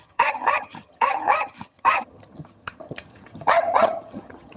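A dog barking repeatedly, mostly in quick pairs of barks, seven barks in all, with a gap of over a second before the last pair.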